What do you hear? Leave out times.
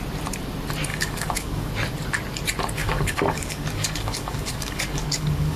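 Cat eating soft wet pâté food.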